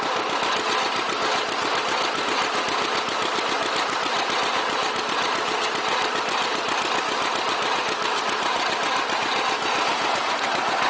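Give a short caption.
John Deere 60 tractor's two-cylinder engine running steadily while driving along, a continuous even run of exhaust pulses.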